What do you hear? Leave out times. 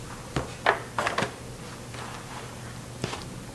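Thin aluminium foil loaf pans crinkling and knocking on a countertop as they are handled: a scattered string of short crinkles and taps, over a low steady hum.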